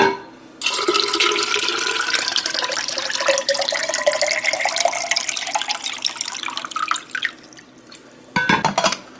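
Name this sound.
pouring water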